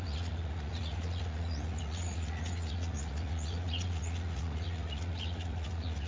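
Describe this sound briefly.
A steady low machine hum, with many short high chirps and ticks scattered over it.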